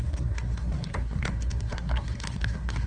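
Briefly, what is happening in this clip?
Soapy hands working a bar of cocoa butter soap into a thick lather: continuous wet squishing with a dense, fine crackling of foam. A steady low hum runs underneath.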